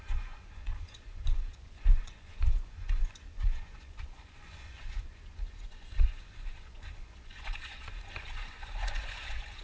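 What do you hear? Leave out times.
Hikers' footsteps on a dirt and gravel canyon floor, with repeated low thuds.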